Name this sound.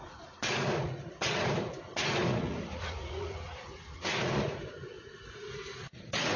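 bangs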